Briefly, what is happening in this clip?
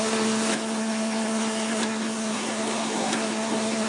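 Nanjiang WFD-430 roll-fed paper bag machine running: a steady mechanical hum with a few constant higher tones, over a dense stream of faint ticks from its moving parts.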